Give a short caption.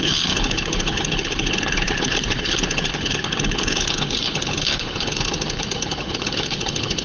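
Mopeds idling steadily, the nearest engine loudest, with a rapid small-engine clatter.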